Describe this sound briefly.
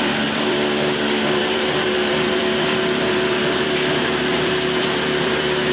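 An old stationary diesel engine and the flour mill it drives by a flat belt, both running at speed: a loud, steady whirring hum with a few held tones.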